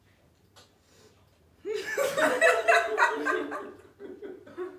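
A young woman bursts out laughing about two seconds in: a run of quick, high laughs that tails off into shorter giggles.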